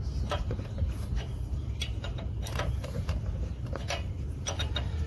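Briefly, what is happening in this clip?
Steel combination wrench clinking on a bolt head as its box end is fitted, turned and refitted: a string of irregular metal clicks over a low steady rumble.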